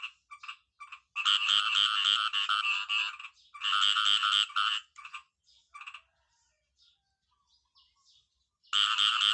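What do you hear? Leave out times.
Khiat i-mo frogs (เขียดอีโม้) calling.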